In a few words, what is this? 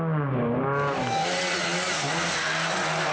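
rally car engine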